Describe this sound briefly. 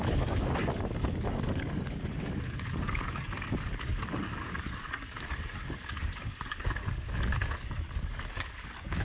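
Wind rushing over an action camera's microphone on a fast mountain-bike descent, with the tyres rolling over dirt, gravel and rock and the bike rattling and knocking irregularly over the rough ground.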